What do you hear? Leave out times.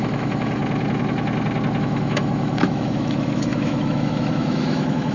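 A 1990 Cadillac Sedan DeVille's 4.5-litre V8 idling steadily.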